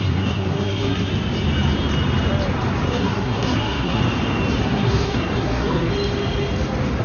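Busy city street noise: a steady rumble of road traffic and buses mixed with the voices of passers-by.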